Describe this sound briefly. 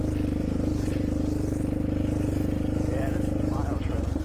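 Yamaha Raptor 700R quad's single-cylinder engine running at a steady, loud cruise as it is ridden along a dirt trail, heard from the rider's helmet. The engine note holds nearly one pitch.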